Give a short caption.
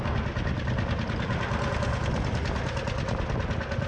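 Lanz Bulldog tractor's single-cylinder two-stroke hot-bulb engine running as the tractor drives slowly past, with a fast, even beat.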